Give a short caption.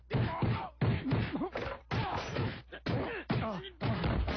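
A fast series of punching and whacking hits, one after another, with a voice crying out and grunting in pain between the blows.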